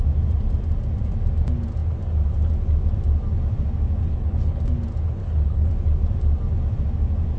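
Steady low rumble inside a car's cabin as it drives slowly on an uncleared, snow-covered street: engine and tyres rolling over the snow.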